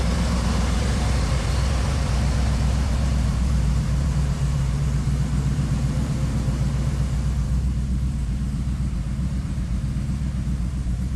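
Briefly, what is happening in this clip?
Supercharged 5.4-litre V8 of a Ford SVT Lightning pickup, built with a big cam, long-tube headers and a 3-inch exhaust, idling steadily. It is super loud and throaty, and the owner says it is running well on its new tune with no vacuum leaks.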